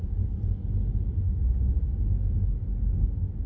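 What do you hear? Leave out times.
Steady low rumble of a car's engine and tyres on a wet road, heard from inside the moving car's cabin.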